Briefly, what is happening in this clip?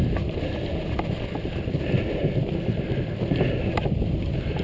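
Mountain bike tyres rolling over a wooden plank boardwalk, a steady fast-grained rumble from the boards, with wind on the microphone and a few light clicks.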